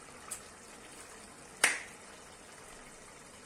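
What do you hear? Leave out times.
Pots simmering with a faint steady hiss, broken by a handful of sharp clicks and knocks from kitchen utensils and containers being handled at the stove.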